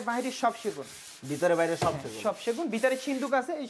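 A cloth rubbed over the polished surface of a carved teak wardrobe, giving a continuous run of squeaky rubbing tones that waver up and down in pitch.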